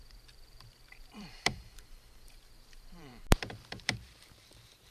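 Handling noises aboard a plastic sit-on-top fishing kayak: small clicks and rustles, two brief sweeping whirs, and one sharp, loud knock on the hull about three and a half seconds in that rings briefly.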